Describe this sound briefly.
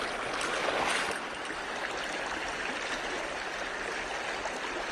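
Mountain stream flowing, a steady rush of water, with two brief sharp clicks.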